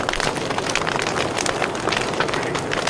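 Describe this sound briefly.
Fire crackling in a fireplace: irregular small pops and snaps over a soft, steady hiss.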